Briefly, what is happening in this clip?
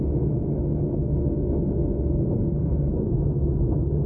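Tobu 634-type resistance-controlled electric train running, heard from inside the car: a steady, loud rumble of wheels on rail and running gear. Faint whining tones come and go over it.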